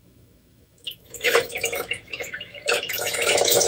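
Evaporated milk pouring from an upturned can into a blender jar: after about a second of silence the pour starts in irregular splashes, then runs as a steady stream.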